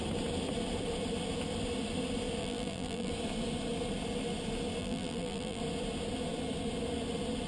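Steady rush of airflow inside a glider's cockpit in flight, with a steady hum beneath it.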